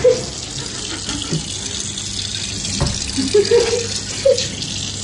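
Water tap running into a washbasin, splashing over hands washing under the stream. A sharp knock about two and a half seconds in.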